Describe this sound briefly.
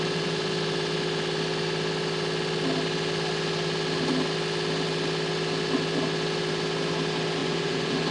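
An engine running steadily at idle, a constant hum.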